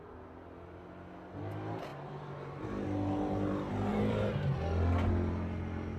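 A motor vehicle passing by: its engine note rises and grows louder, peaks about four and a half seconds in, then falls away.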